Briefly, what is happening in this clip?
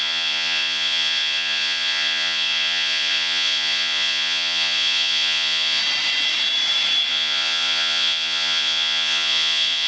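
Boeing 727-200's Pratt & Whitney JT8D turbofan engines running at idle: a loud, steady jet whine with a few high tones that shift slightly now and then.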